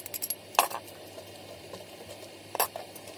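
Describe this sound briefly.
Wooden chopsticks clicking and tapping against a stainless steel pot while stirring ramyeon noodles in simmering broth, over a steady hiss. The clicks come at irregular intervals.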